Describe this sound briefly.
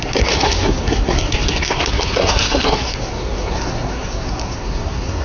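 Fly reel ratchet buzzing in two short bursts as line is pulled off the reel by hand.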